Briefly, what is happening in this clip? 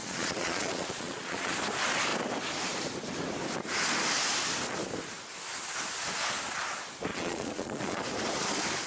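Wind rushing over the microphone of a moving camera, mixed with the hiss and scrape of edges on packed snow.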